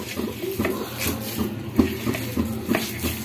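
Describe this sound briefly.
A hand mixing and squeezing a sticky dough of flour, grated coconut and sesame powder on a steel plate: uneven rubbing and squishing with scattered light clicks.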